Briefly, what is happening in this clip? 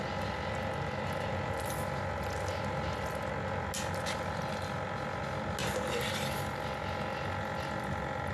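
Chicken and sausage cooking in a frying pan while a spatula stirs them: a steady hiss and hum with scattered clicks and scrapes of the spatula against the pan.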